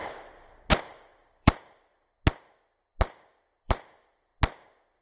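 Sig Sauer P938 compact 9mm semi-automatic pistol fired seven times in a steady string, about one shot every three-quarters of a second. The first shot is the loudest.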